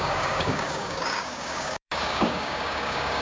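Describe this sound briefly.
Caterpillar 3126 inline-six turbo diesel in a Sterling dump truck running at raised speed.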